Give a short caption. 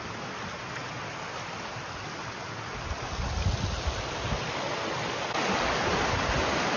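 Shallow rocky stream.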